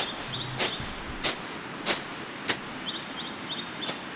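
Repeated sharp blows of a hand tool on wood or bamboo, roughly one every two-thirds of a second, in a steady working rhythm.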